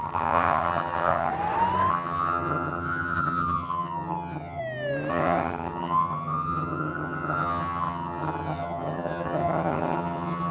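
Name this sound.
siren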